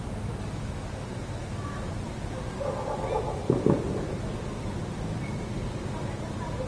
Fanshucuo, Shuilin Township - Fireworks sound
Fireworks sound, Firecrackers, Small village, Traditional New Year
Zoom H2n MS +XY